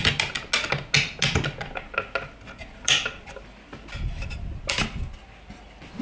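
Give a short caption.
Bench chisel paring waste out of a notch in an ash board.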